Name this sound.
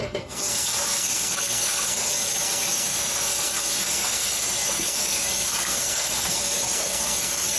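water tap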